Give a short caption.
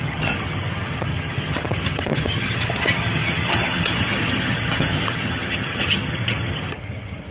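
Wood fire crackling in a clay mud stove, with sharp, irregular pops as the wood burns and corn cobs roast in the embers.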